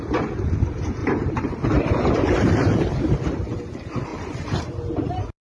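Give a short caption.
Wind rushing over a phone's microphone outdoors, with scattered knocks and thuds as a trailer's overhanging load tips over and its packs spill onto the sand.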